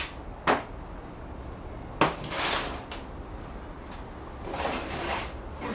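Scraping and knocking of a Mitsubishi Fuso Canter four-speed automatic transmission case being shifted and turned over on a workbench. Several sharp knocks, two stretches of scraping, then a hard clank and a brief rattle near the end.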